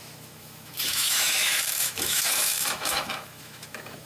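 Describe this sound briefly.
Handling noise on a workbench.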